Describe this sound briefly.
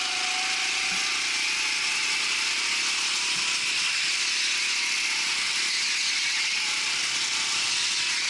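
Rental go-kart engine revving up and down as it is driven, its pitch rising and falling repeatedly over a steady hiss.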